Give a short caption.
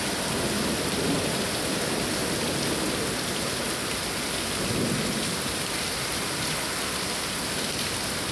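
Heavy rain falling steadily.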